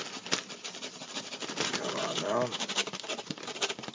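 Hot dog chunks sliding off a paper plate and dropping into a plastic zip-top bag: scattered soft patters and crinkles of the bag throughout.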